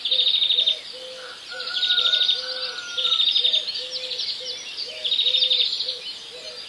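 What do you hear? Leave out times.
Birds chirping.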